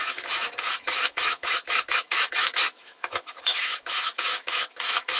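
Chisel blade being honed on a sharpening stone: quick, even back-and-forth rasping strokes, several a second, with a brief pause about two and a half seconds in.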